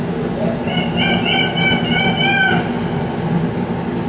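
A faint animal call: a quick run of about six short, high chirps lasting about two seconds.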